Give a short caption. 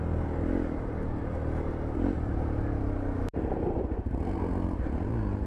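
Hero Xpulse 200 4V's single-cylinder engine running under load on a dirt trail, its pitch rising and falling as the throttle is worked.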